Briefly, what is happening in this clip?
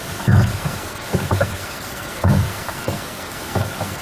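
Small waves slapping against a sit-on-top kayak's plastic hull.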